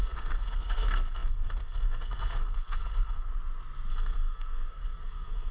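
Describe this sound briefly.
Wind buffeting the microphone of a chest-mounted action camera on a moving electric scooter: a steady low rumble, with scattered rattles and clicks from the scooter running over the road surface.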